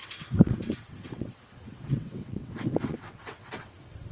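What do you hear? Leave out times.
Metal tube pasture gate and a plastic feed tub being handled.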